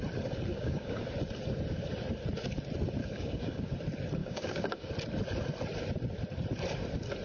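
Steady low rumbling noise on an outrigger boat at sea: wind on the microphone and choppy water against the hull, with a few faint knocks.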